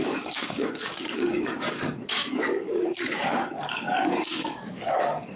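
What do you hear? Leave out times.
Close-up chewing of breaded fried chicken: irregular crunches, smacks and wet mouth sounds, with no steady rhythm.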